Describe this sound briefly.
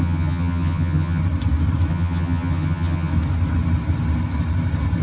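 Steady, loud low rumble of running machinery with a faint steady hum over it.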